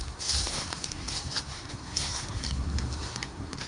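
Footsteps crunching on a dry, stony dirt trail, about one step a second, with a low rumble of wind on the microphone.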